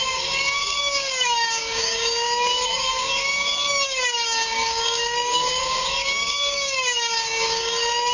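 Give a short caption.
F2A control-line speed model's 2.5 cc engine screaming at full throttle as the model laps the circle, a high buzzing whine with many overtones.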